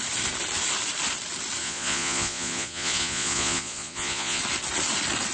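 Thin plastic wrapping crinkling and rustling irregularly as hands pull and fold it off a boxed part.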